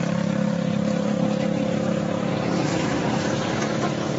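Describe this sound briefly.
A steady engine drone that holds an even pitch and slowly grows quieter.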